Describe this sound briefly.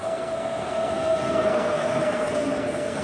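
Twin WAG-9HC electric locomotives sounding one long horn note as they approach.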